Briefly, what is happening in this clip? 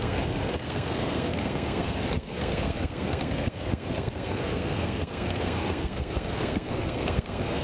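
Wind buffeting the microphone of a camera on a moving motorcycle: a loud, steady rush with constant fluttering, the bike's engine and road noise buried underneath.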